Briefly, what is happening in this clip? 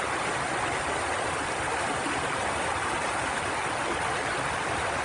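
The Tanew river rushing steadily over small rocky rapids and low cascades.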